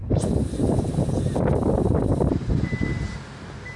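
Wind buffeting the microphone with handling noise, then two steady high beeps about half a second each, starting about two and a half seconds in, from the 2018 Kia Stinger GT's power liftgate alert as the hatch begins to close.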